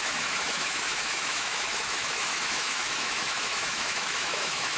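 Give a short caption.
Heavy stream of water gushing from an irrigation pipe into a concrete tank and splashing over rocks.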